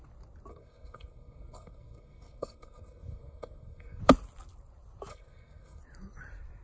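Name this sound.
axe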